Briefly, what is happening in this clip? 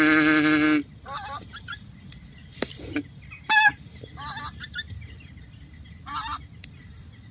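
Geese honking.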